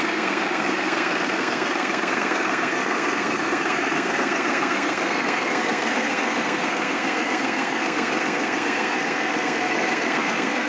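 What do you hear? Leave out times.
Tractor diesel engine running steadily, powering a tractor-driven paddy cleaner, its machinery noise mixed in with the engine.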